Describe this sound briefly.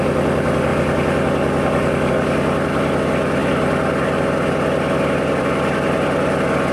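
Ford Mustang GT's Coyote 5.0 V8 idling steadily through Roush axle-back mufflers with the resonator deleted.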